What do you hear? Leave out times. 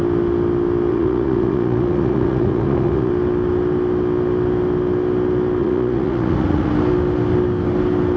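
Motorcycle engine, a 250 bored out to 288 cc with an oversized carburettor, cruising steadily at highway speed during its break-in, with wind rumbling on the microphone.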